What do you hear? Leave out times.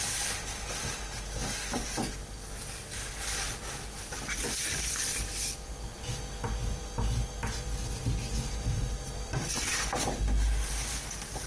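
Watercolour painting materials being handled: scattered light taps and clicks of brushes and tools.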